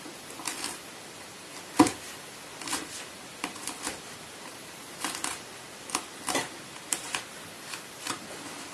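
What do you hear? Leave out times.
A sharp knife cutting and scraping at the fabric sheathing of a bungee cord: irregular small scrapes and clicks.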